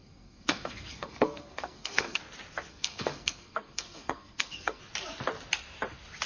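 Table tennis rally: the celluloid ball clicking sharply off the bats and table in quick, uneven succession, starting about a second in.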